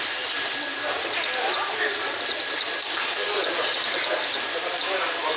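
Chatter of a large crowd in a gymnasium, many voices overlapping, with a single sharp knock just at the start.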